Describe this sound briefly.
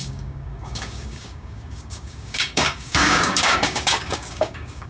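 Handling noise from a hand saw and old timber: a run of knocks and clatters with rustling between.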